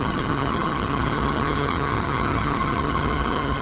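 Zontes T310 motorcycle's single-cylinder engine running steadily, with a low rumble of road and wind noise.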